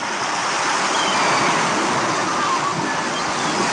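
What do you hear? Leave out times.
Ocean surf fading in to a steady wash.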